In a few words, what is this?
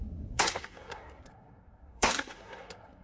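rifle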